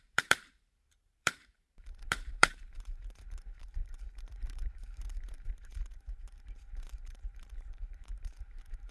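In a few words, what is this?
shotgun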